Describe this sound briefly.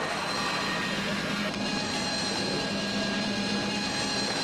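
Small electric motor of a remote-control toy boat whining steadily on the water.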